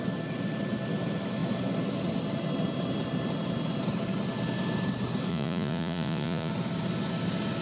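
Helicopter turbine and rotor noise heard from inside the cabin, a steady deep drone with a faint high whine held over it.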